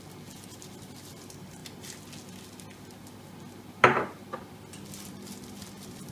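Soft crinkling and rubbing of a plastic food glove as a hand works spice powder into raw chicken breasts in a glass baking dish. About three and a half seconds in there is a single sharp knock, the loudest sound.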